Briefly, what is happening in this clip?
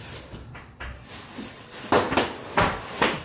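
Bubble wrap and packing rustling inside a large cardboard box as a wrapped item is handled and lifted out.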